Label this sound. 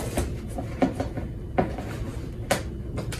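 cardboard box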